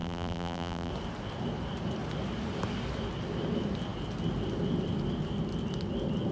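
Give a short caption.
A faint, steady chorus of frogs calling in a high, trilling band.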